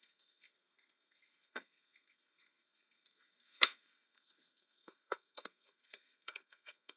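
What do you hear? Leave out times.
Small handling sounds of metal tweezers and fine enamelled copper wire against a small circuit board and its ferrite cores: scattered light clicks and scratches.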